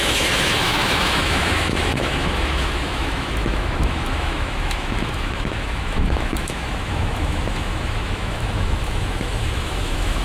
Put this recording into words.
"I’m walking in the rain in the time of COVID19" Soundwalk, Chapter LI of Ascolto il tuo cuore, città. I listen to your heart, city, Monday April 20th 2020. San Salvario district Turin, walking to Corso Vittorio Emanuele II and back, forty one days after emergency disposition due to the epidemic of COVID19. Start at 4:15 p.m. end at 4:43 p.m. duration of recording 28’00”, The entire path is associated with a synchronized GPS track recorded in the (kmz, kml, gpx) files downloadable here: